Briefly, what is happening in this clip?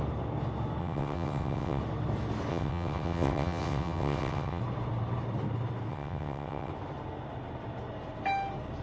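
Caterpillar C9 inline-six diesel of a 2004 Neoplan AN459 articulated bus, heard from on board.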